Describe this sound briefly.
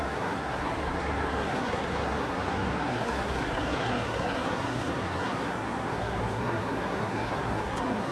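Heritage electric streetcar running along its track, heard from aboard: a steady, even running noise of wheels and motor with a few faint clicks.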